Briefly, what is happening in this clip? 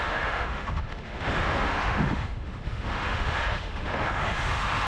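Skis scraping and hissing over hard-packed snow, in uneven surges, with wind rumbling on a GoPro Hero 11's microphone.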